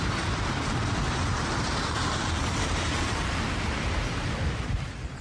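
Steady rushing outdoor noise, an even hiss with a low rumble beneath, that fades about four and a half seconds in.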